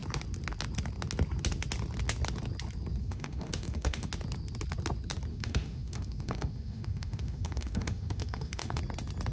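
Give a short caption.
Crackling wood fire: a fireplace ambience track of logs burning, with many irregular pops and snaps over a low rumble.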